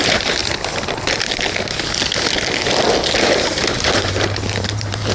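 Thick black plastic tarp crinkling and crackling as it is handled and folded in half, in irregular rustles.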